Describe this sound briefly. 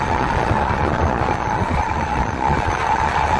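Electric mountainboard motors whining as the board accelerates.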